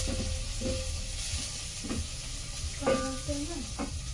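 Food frying in a pan with a steady sizzle, while a utensil knocks and scrapes against the pan about once a second as it is stirred.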